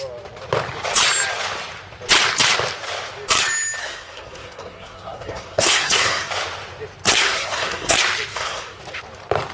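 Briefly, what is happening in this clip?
A rifle fired in a string of shots, about fifteen in all, spaced irregularly with pauses between groups, as the shooter engages steel targets.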